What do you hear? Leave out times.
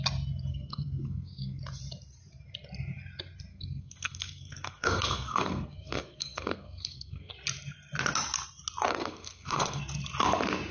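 Dry grey clay being bitten and chewed.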